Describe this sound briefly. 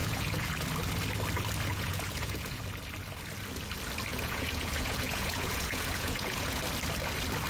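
Water pouring and trickling steadily into a backyard pond.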